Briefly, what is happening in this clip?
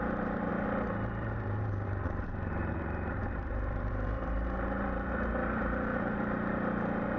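Motorcycle engine running on a winding downhill ride, its note dropping and climbing again several times as the rider eases off for bends and accelerates out.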